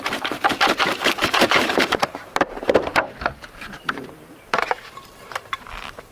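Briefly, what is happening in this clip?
Fish fillets and crushed cheese-cracker crumbs shaken in a lidded foil tray to bread them.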